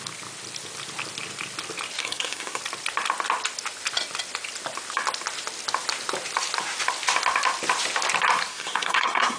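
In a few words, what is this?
cat eating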